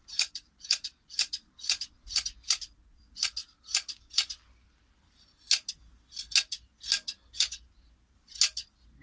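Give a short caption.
Hand blade shears snipping through a sheep's fleece during hand shearing.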